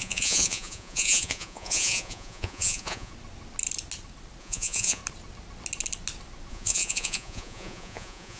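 Small clockwork spring motor of a toy fire engine being wound by hand: short runs of rapid ratcheting clicks, repeated about once a second and stopping near the end.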